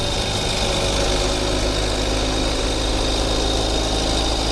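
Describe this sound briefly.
Motorcycle engine running under way, heard from the rider's seat with wind and road noise over it.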